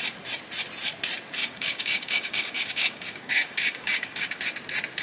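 Small plastic model part being scraped by hand with a blade: quick, even rasping strokes, about four a second, as material is shaved off at an angle.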